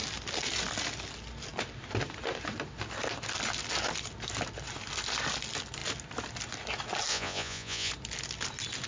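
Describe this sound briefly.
Foil-wrapped 2022 Topps Chrome Cosmic card packs and box packaging crinkling and rustling as a hobby box is opened and its packs are lifted out and stacked, with many irregular light clicks and taps.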